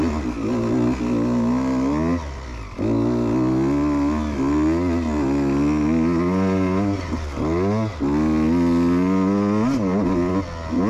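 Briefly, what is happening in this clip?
Beta 125 RR Racing two-stroke enduro motorcycle ridden hard, its engine revving up and dropping back over and over as the rider works the throttle and gears.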